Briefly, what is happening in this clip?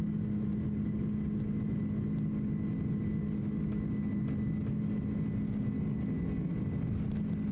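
Boeing 767-300 jet engines at takeoff power, heard inside the cabin: a steady loud drone with a strong low hum through the takeoff run, liftoff and initial climb.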